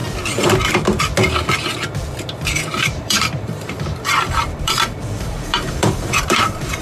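Metal spoon tapping and scraping on a plastic tray while spreading grated ginger: an irregular string of sharp clicks and short scrapes.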